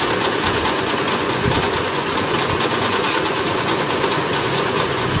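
Steady, machine-like running noise with a fast, even flutter.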